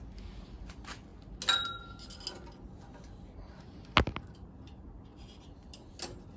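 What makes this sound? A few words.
clicks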